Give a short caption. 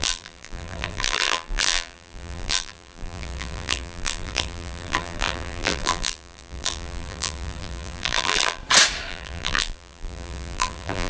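Sharp metallic clicks and clacks at irregular intervals, some in quick clusters, from working the reassembled AR-15's charging handle and bolt by hand.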